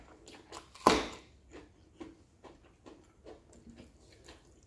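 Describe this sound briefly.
Close-up eating sounds.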